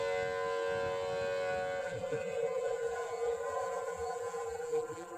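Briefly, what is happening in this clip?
Several distant outdoor warning sirens across a town sounding together in a monthly test, among them a Federal Signal Thunderbolt 1003, a Whelen 2803 and Federal Signal 2001-SRNBs. Their steady tones overlap and swell and fade in loudness.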